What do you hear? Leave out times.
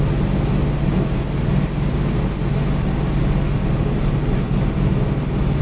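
A steady low hum over an even background rumble, with no distinct strokes or knocks.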